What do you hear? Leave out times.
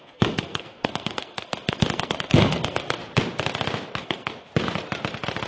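Batteria alla bolognese: long chains of firecrackers hung on wires between poles going off in rapid succession, a dense barrage of cracks and bangs.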